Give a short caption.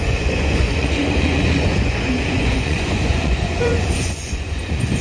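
Class S11 passenger train of ICF coaches rolling past close by, a steady heavy rumble of wheels on the rails.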